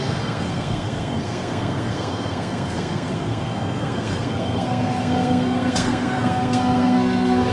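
E653 series electric express train standing at the platform, a steady hiss and hum with a thin high whine. A steady humming tone comes in about four and a half seconds in, and two short clicks sound near the end.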